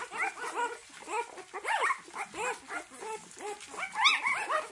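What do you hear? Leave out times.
A litter of young puppies whining and squeaking together, many short high cries overlapping without pause.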